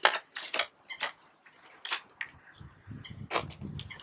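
Cardboard box and clear plastic tray packaging handled and opened by hand: a scatter of sharp clicks and crackles, several in the first second and a few more later, with a low handling rumble near the end.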